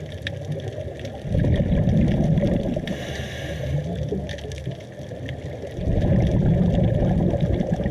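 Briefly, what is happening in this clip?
Scuba diver breathing through a regulator underwater: a short hiss on each inhale.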